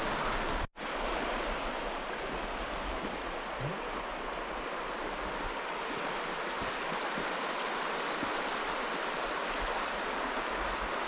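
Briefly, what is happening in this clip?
Rushing river water, a steady wash of noise.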